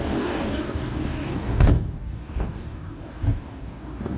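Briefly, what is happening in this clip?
Aerial firework shells bursting with deep bangs over a steady background rumble.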